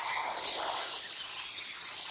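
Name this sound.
monkey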